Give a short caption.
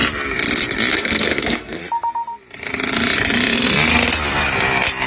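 Dirt bike engine revving up and down repeatedly as the rider rides wheelies, its pitch rising and falling with each throttle blip.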